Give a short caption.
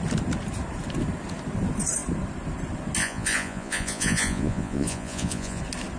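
Butter paper crinkling and crackling as it is pressed into a greased steel cake pan.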